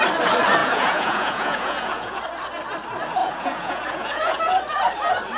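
An audience laughing at a joke: the laughter swells about half a second in, then slowly dies down, with scattered single laughs near the end.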